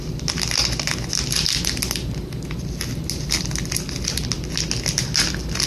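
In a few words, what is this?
snack wrapper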